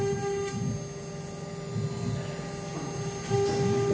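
A 2.2 kW water-cooled CNC router spindle running at high speed with a steady high whine while its 3 mm bit cuts aluminium composite panel, over an uneven low rumble from the cut. The whine weakens after about the first second and comes back strong about three and a half seconds in.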